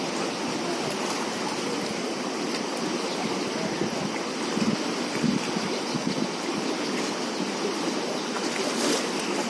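A muddy river swollen by monsoon flooding, rushing steadily.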